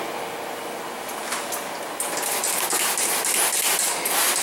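Wet clear paint-protection film being lifted and handled on a car bumper: a run of small crackles and clicks starting about two seconds in.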